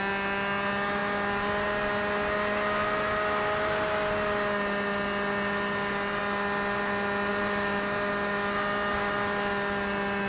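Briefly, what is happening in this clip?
Brushless outrunner motor (Hawking 2826, 2200 Kv) spinning a 6x4 APC pusher propeller, heard from a camera on board the flying RC plane.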